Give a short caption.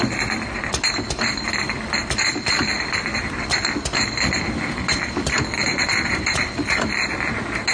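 Automatic linear self-adhesive labeling machine running with amber glass bottles on its conveyor.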